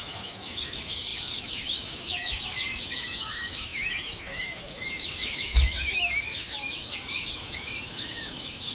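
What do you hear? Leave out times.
Birds calling in a dense chorus of high chirps and short trills.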